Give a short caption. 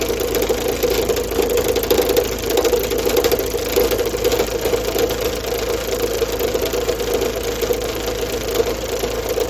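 Wood lathe running with a steady hum while the Sorby RS-3000 ornamental turning device's cutting head works in and out against the spinning wood, making a fast, rattling chatter.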